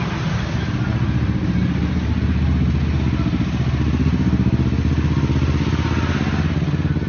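A motorbike engine passing close by on the street, loudest about halfway through, over the hum of other road traffic.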